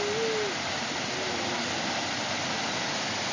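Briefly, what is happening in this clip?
Waterfall pouring onto rocks and into a shallow pool: a dense, steady rush of falling water.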